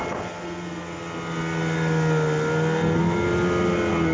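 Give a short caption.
1979 Johnson 9.9 hp two-cylinder two-stroke outboard running at a steady low speed.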